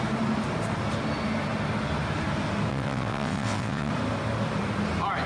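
Steady low mechanical hum with a faint background noise, broken by a few faint knocks.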